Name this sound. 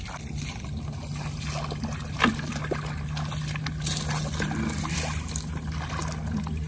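rustling vegetation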